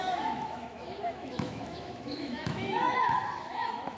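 A basketball bouncing sharply on a concrete court, two distinct bounces about a second apart, with children's and onlookers' voices throughout.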